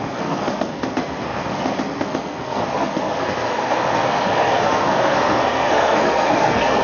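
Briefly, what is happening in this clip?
Freight train running through a station behind an electric locomotive: the locomotive approaches with some steady tones.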